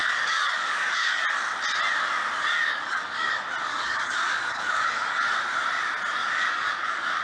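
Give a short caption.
A large flock of crows cawing continuously overhead, many calls overlapping into a dense din that grows slightly fainter over the stretch.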